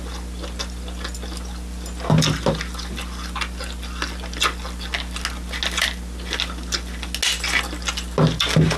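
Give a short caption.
Shellfish shell being pulled apart by hand and cut with kitchen shears: scattered snips, cracks and crunches with wet handling.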